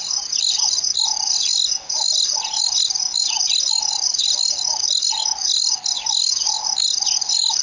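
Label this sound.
insects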